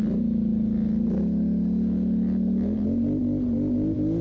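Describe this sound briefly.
Polaris Sportsman XP 1000 ATV's twin-cylinder engine running under throttle while riding over dirt.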